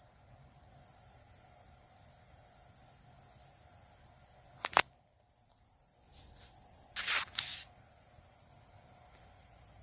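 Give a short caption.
Steady chorus of crickets, a continuous high-pitched trill, over a low background rumble.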